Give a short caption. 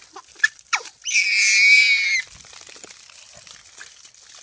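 A baby's high-pitched squeals and shrieks of laughter.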